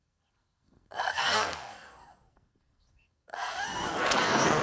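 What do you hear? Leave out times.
Foam-board flying wing in flight, heard from its onboard camera: a steady rush of wind with the EMAX GT2215 brushless motor and propeller running, and a thin high whine that wavers slightly.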